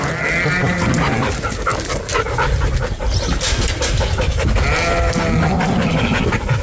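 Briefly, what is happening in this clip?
Sheep bleating in a barn: four wavering calls.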